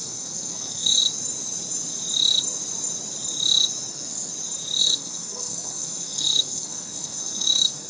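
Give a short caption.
Night insects calling.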